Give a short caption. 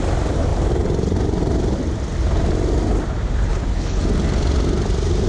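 Small go-kart engine running under the onboard camera, its pitch rising and falling as the kart accelerates and lifts through the corners of a lap.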